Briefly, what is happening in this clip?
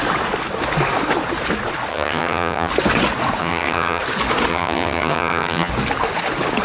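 Water splashing and rushing along the hull of a racing canoe under steady paddling, with wind buffeting the microphone.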